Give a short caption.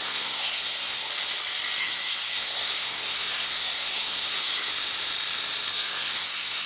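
Angle grinder with a diamond-tipped blade dry-cutting a tile: a steady high-pitched whine and grinding.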